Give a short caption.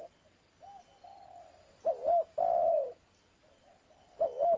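Spotted dove (tekukur) cooing.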